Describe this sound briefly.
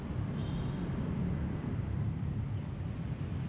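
Steady low rumble of street traffic, with motorbikes passing on the road.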